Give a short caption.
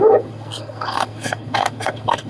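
Scissors cutting through patterned scrapbook paper: a run of short, irregular snips and paper crackles, over a faint steady low hum.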